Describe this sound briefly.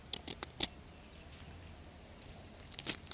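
Green peas being crushed in a metal garlic press, skins and all.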